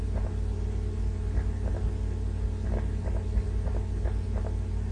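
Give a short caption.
Steady low electrical hum, with faint, irregular light clicks and taps from drawing on a computer whiteboard.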